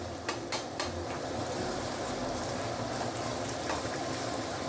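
Whitebait frying in oil in a stainless-steel pan, a steady sizzle as it is stirred with a wooden spatula, with a few light clicks in the first second. The hot oil is forcing the water out of the little fish, which are not yet crisp.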